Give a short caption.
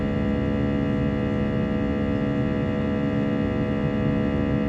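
Airbus A320 jet engines heard from inside the passenger cabin during the climb: a loud, steady drone with a low hum and several steady tones layered above it.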